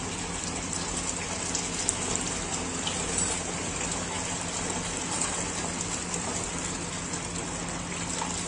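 Tomato masala sizzling in a kadhai over a gas flame, a steady even hiss.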